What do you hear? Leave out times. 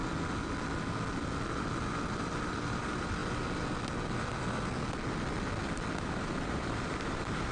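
Royal Enfield Interceptor 650's parallel-twin engine at full throttle.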